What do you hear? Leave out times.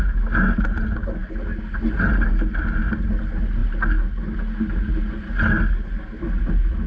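Water rushing and splashing along the hull of a Vaucluse Junior sailing dinghy under spinnaker, with a heavy low buffeting of wind on the microphone and a few sharp knocks and slaps.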